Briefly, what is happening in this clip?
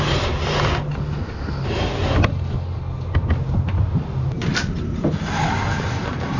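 A hand rubbing and sliding along a wooden countertop, with a few sharp knocks, over a steady low rumble.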